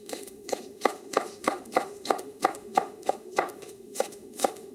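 Chef's knife chopping soaked wood ear mushroom on a wooden cutting board: a steady run of even knife strikes against the board, about three a second.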